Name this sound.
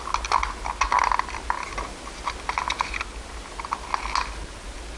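plastic toy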